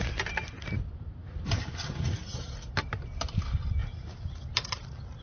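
Scattered clicks, knocks and rattles of hands working in a car's engine bay as the oil dipstick is reached for, over a low steady rumble.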